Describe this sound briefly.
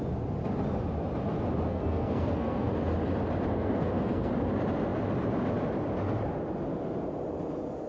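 Train passing close by.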